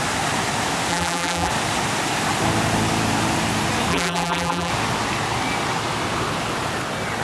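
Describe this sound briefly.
Shallow forest stream running over rocks: a steady, even rush of water.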